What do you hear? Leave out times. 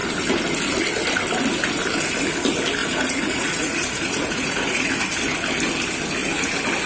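Small garden water fountain: water pouring steadily from a clay pot spout into a basin below, recirculated by a small submersible pump.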